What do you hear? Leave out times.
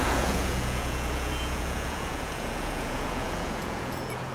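A vintage car engine running with road noise as the car drives along.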